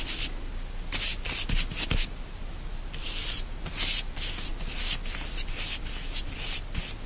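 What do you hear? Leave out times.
Paint being applied to a wall: repeated scratchy strokes against the surface, irregular in length and spacing.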